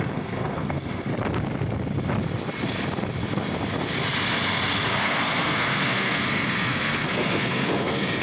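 A helicopter on the ground with its rotors turning, giving a steady engine-and-rotor noise. For the first few seconds its downwash buffets the microphone, and from about four seconds in the sound grows steadier and louder with more hiss.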